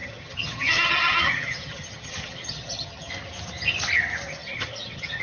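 A goat bleats once about half a second in, a short quavering call. Otherwise there is only quiet background with a few faint ticks.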